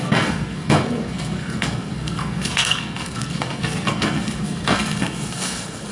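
Hard plastic toy-kitchen parts knocking and clattering as they are handled and fitted together: about four sharp knocks, the loudest near the start, with smaller ticks between.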